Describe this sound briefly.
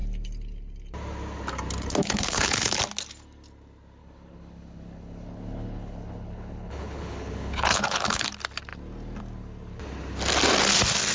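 A car tyre rolling over and crushing plastic toys and other objects.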